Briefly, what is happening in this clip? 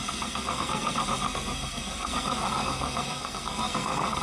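Sportfishing boat's engine running steadily underway while trolling, with a fast, even pulse and a hiss of churning wake, heard muffled.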